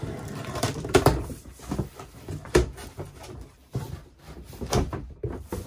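Cardboard box being opened by hand: flaps pulled apart and folded back, with rustling and scraping of cardboard and a few sharp knocks, the loudest about a second in and again near three and five seconds.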